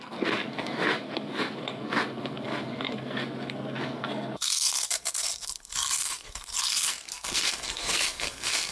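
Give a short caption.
Close-up crunching and chewing of puffed corn snacks. It is first heard through a cheap headphone microphone, with a steady electrical hum underneath and a dull sound.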